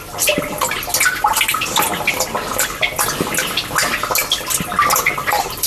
Utena, Lithuania, rain sewer well
rhytmic water dripping in rain drenage well. recorded with Instamic microphone